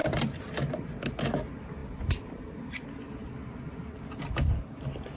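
Small clicks and rustles of hands handling wiring and pressing a connector plug into a data-counter relay board. There is a sharp click a little past two seconds in, and a dull knock, the loudest sound, about four and a half seconds in.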